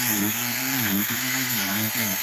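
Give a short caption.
Angle grinder with a cutting disc cutting through a lifeboat's glass-fibre (GRP) hull, running steadily with a wavering whine as the disc bites.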